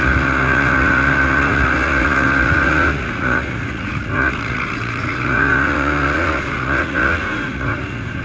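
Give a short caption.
125-class racing ATV engine heard from on board, its revs rising and falling over and over as the throttle is worked on rough off-road trail.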